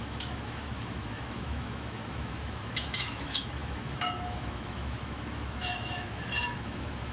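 Metal tongs and spatula clinking against the glass bowl and wire rack of an Imarflex turbo broiler as a half-roasted whole chicken is turned over for its second side. A few sharp clinks in small clusters, about two and a half, three and a half and five and a half seconds in, some ringing briefly like struck glass.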